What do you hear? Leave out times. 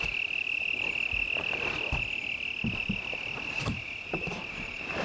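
Insects droning in the woods: one steady high-pitched tone with no break.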